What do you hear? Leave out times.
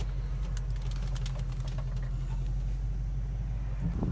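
1988 Ford McLaren Mustang's V8 engine running steadily at low revs while the car rolls slowly, heard from inside the cabin.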